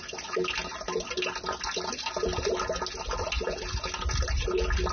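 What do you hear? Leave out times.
Water trickling from a spout into a stone water basin, with irregular plinking splashes that ring with a hollow tone.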